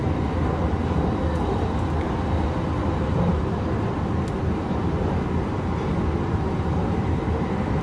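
Yongin EverLine light-rail car running between stations, heard from inside the car: a steady low rumble of the wheels on the rails and the running gear.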